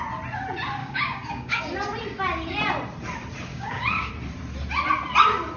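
Young children's voices imitating puppies, yapping and whimpering, with the loudest cry near the end.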